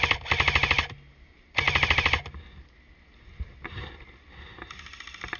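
Airsoft rifle firing three short full-auto bursts of rapid clicking, each about half a second long, in the first two and a half seconds; after that only a few faint knocks.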